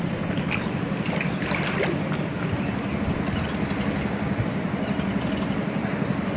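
Steady rush of the fast-flowing, flooded Godavari river.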